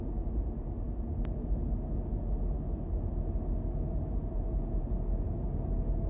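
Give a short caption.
Steady low rumble of a car driving on city streets, the road and engine noise of the moving car.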